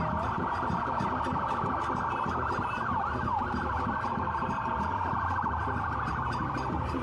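Several police motorcade sirens sounding at once, a fast warble with slower rising and falling wails over it.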